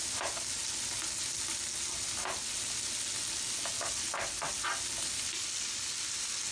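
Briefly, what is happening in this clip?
Chef's knife chopping onion on a plastic cutting board.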